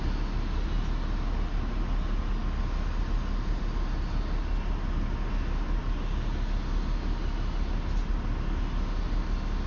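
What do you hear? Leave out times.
Grove mobile crane's diesel engine running steadily while it holds a heavy load.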